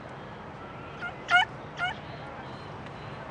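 A small dog yipping three short times, the middle yip loudest, over a steady background hum.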